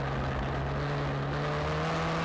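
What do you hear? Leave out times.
1971 Merlyn Mk20 Formula Ford's Ford Kent 1600 engine racing hard. Its pitch sags and climbs several times as the car brakes and accelerates through corners, with sudden jumps in pitch at gear changes.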